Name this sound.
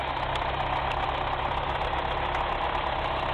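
tractor engine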